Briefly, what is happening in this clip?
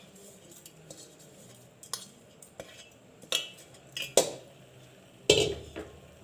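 Perforated steel ladle scraping and knocking against the inside of a pressure cooker as rice is stirred into cooked vegetables: irregular scrapes and clinks, with a few louder knocks.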